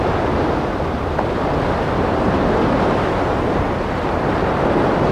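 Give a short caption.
Ocean surf: small waves washing onto a sandy beach in a steady rushing wash that rises and falls gently, with no single loud crash.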